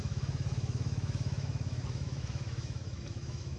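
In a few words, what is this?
engine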